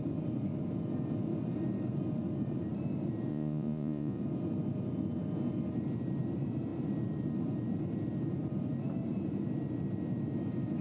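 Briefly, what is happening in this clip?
Boeing 767 cabin noise during the climb after takeoff, heard from a window seat behind the wing: a steady roar of the jet engines and airflow, with faint whining tones drifting slowly in pitch above it.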